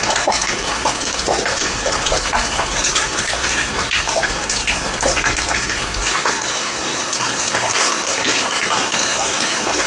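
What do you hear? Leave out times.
Steady heavy rain during a thunderstorm, a dense hiss full of small crackling drop impacts.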